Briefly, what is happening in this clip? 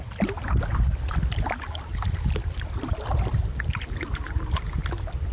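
Kayak paddling on calm water: paddle blades dipping and pulling, with drips and small splashes at an uneven pace and occasional low rumbles.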